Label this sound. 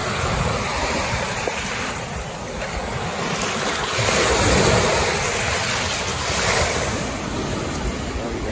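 waves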